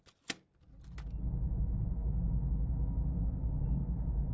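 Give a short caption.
Spaceship-interior ambience from a film soundtrack: a few sharp clicks.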